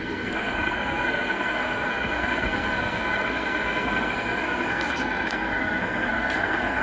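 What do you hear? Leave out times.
The RC truck's sound unit plays a steady truck diesel idle.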